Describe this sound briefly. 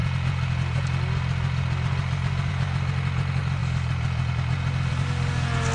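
Off-road vehicle engine running steadily under way.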